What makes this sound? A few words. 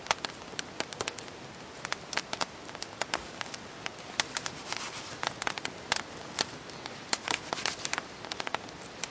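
campfire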